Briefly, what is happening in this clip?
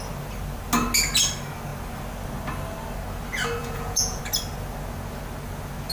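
Lovebirds calling.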